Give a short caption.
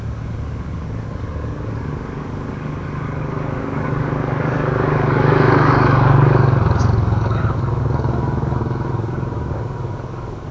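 A motorbike passing along the lane.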